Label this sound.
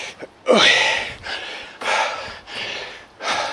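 breathing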